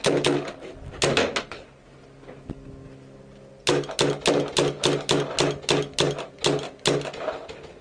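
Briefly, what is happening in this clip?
Paintball marker firing.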